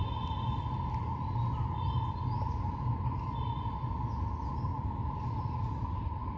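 Outdoor ambience: a steady mid-pitched drone over a low rumble, with short high bird chirps three times in the first half.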